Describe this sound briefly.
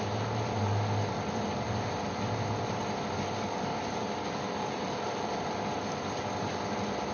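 Steady hum and hiss of running aquarium equipment (filter and air pump).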